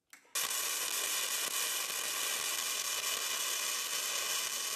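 Wire-feed welder arc crackling steadily as it welds a 1/4-inch-wall steel square-tube leg to the table frame; the arc strikes about half a second in and runs without a break.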